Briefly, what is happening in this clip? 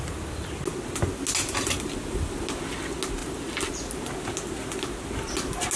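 Metal spoon clinking and scraping against a bowl in light, irregular taps as a sauce is stirred.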